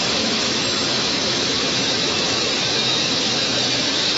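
A 1200 mm four-colour flexographic printing press running, a steady, loud machine noise with a thin high whine held throughout.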